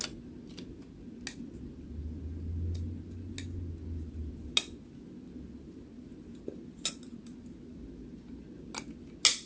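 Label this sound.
trading cards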